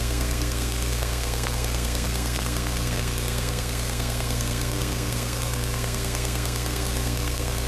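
Steady low electrical hum with an even hiss, with a few faint ticks about one and a half to three seconds in; no sound of the game itself is heard.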